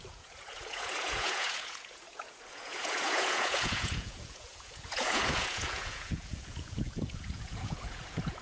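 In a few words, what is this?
sea waves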